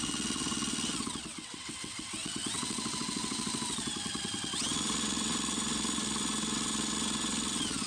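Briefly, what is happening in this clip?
Cordless drill on high speed spinning a two-stroke chainsaw engine over through its clutch: a high motor whine over a low rhythmic pulsing.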